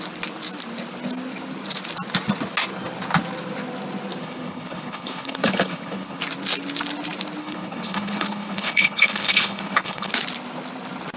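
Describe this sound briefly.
Items being picked up and moved off a cluttered bedside table: plastic bottles, a bowl and papers clattering and tapping, with crinkling and rustling. The handling comes in irregular bursts.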